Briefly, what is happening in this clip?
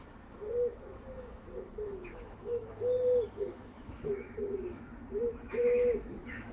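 A dove cooing over and over: a series of low, soft coos, mostly short.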